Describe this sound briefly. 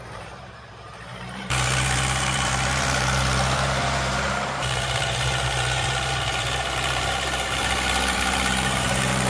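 Farm tractor diesel engines running under load while pulling disc tillers through dry soil, a steady engine drone.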